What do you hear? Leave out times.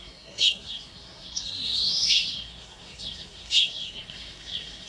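Birds chirping and calling.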